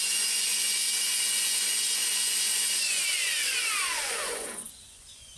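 Grizzly variable-speed benchtop bandsaw running with no load, a steady motor whine that steps up in pitch as the speed knob is turned. About three seconds in it is switched off and winds down with a falling whine lasting about a second and a half.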